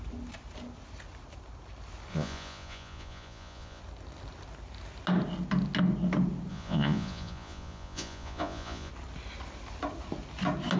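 A metal belt pulley and brake drum being worked back onto a lathe spindle by hand: a few scattered metallic clunks and knocks with quiet handling in between, the busiest cluster about halfway through and one more sharp knock near the end.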